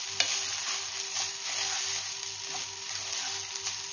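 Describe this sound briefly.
Raw rice and short vermicelli being stirred with a wooden spoon in a hot non-stick pot, the dry grains scraping and rustling over a light sizzle as they toast.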